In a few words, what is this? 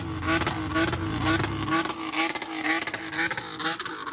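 car engine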